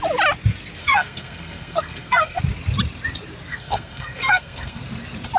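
Grey francolin giving a dozen or so short, soft chirps that fall in pitch, spaced irregularly. A few faint low thuds come in between the chirps.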